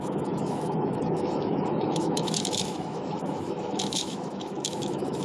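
Steady road and engine noise from inside a moving vehicle's cabin, with a few light clicks and rattles at irregular moments.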